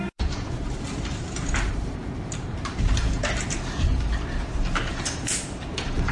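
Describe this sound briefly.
Scattered clicks, taps and creaks from a window frame and sash as Alaskan malamutes lean their front paws on it.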